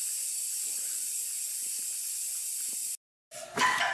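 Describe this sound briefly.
Bathroom tap running a thin stream of water into a sink.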